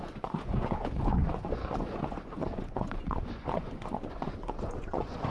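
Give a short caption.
Hooves of a saddle horse and a loaded pack mule walking on a gravel dirt road: an uneven run of clip-clopping steps.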